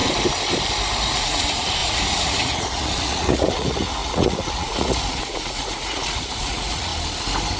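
Diesel engine of heavy road-building machinery running steadily, with wind buffeting the microphone in gusts, the strongest about midway through.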